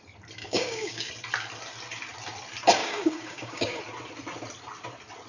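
A metal ladle stirring thick tamarind curry in a metal pot: the liquid sloshes, and the ladle clinks against the pot a few times. The stirring starts about half a second in, and the loudest clink comes about two and a half seconds in.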